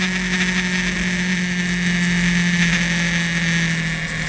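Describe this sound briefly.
Motorcycle engine heard from on board while riding, its note rising and falling with the throttle.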